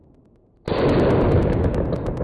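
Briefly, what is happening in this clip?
Semi-automatic pistol shots.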